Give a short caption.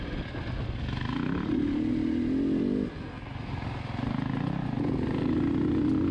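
Enduro motorcycle engine repeatedly revving up and dropping back as the throttle is opened and closed.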